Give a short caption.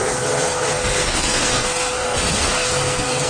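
CNC plasma cutter cutting 10 mm steel plate.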